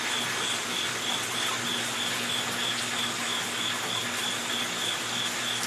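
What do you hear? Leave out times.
Cricket chirping: a continuous high, rapidly pulsing trill that keeps going unchanged.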